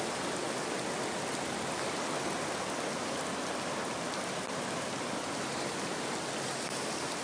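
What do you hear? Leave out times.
Floodwater rushing steadily down a swollen, muddy drainage ditch, mixed with falling rain.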